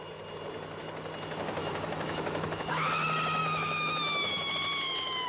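A rumbling noise builds, then about three seconds in a person lets out one long high-pitched scream that sinks slightly in pitch and cuts off sharply, with a short cry just before the end.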